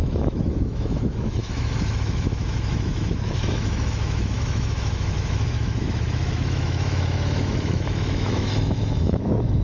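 On-board sound of a KTM 1290 Super Adventure's V-twin engine running steadily at road speed, mixed with wind rush that grows louder and brighter from about one and a half seconds in until near the end.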